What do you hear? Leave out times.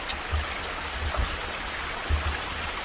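Steady rushing of a nearby stream.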